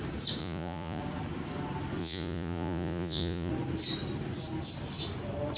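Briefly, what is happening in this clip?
A juvenile long-tailed macaque crying, in many short, shrill, high-pitched squeals that come in quick clusters throughout.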